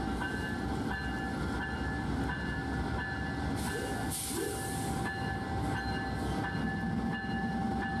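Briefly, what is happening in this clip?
Amtrak P42DC diesel-electric locomotive pulling out under power, its engine giving a steady low rumble.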